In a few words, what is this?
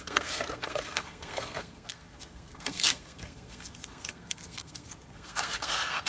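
cardboard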